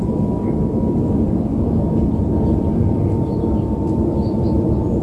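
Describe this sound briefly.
Twin-engine widebody jet airliner passing high overhead: steady low engine noise with a faint whine that slowly drops in pitch.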